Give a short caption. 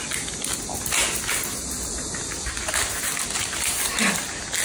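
Plastic wrapper of a dog chew crinkling and crackling in irregular taps as a small dog noses and paws at the unopened packet.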